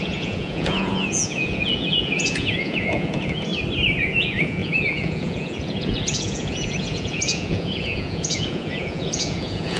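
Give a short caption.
Small birds chirping and singing in short, scattered calls over faint outdoor background noise and a low steady hum.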